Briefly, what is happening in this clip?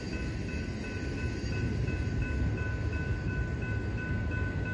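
Freight train of enclosed autorack cars rolling past.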